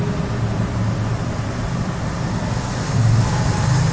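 A steady low background rumble, like distant motor traffic or a running machine, growing a little louder about three seconds in.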